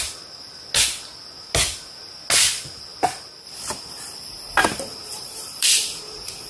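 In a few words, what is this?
tool strikes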